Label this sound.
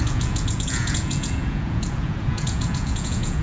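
squirrel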